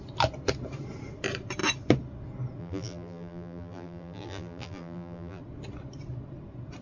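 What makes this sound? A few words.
plastic model parts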